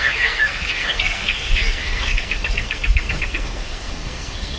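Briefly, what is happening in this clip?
Dawn chorus of many small songbirds.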